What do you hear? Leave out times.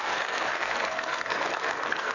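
Audience applauding steadily, with voices whooping and calling out here and there.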